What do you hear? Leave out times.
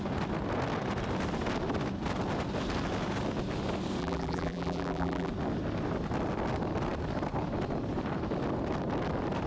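Wind buffeting the microphone held at the open side window of a minibus moving at road speed, mixed with steady road and engine noise.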